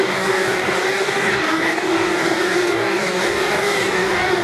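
Several Porsche 911 Cup race cars passing in a pack, their flat-six engines running hard in a loud, steady drone. The pitch sags a little midway and climbs again near the end.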